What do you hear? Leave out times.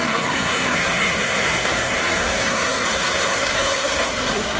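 Quad bike engine running, heard up close, its pitch stepping and gliding up and down with the throttle.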